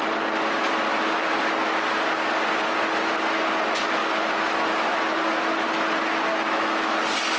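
Bakery machinery running steadily: a constant drone over an even rushing noise, with a few light clatters near the end.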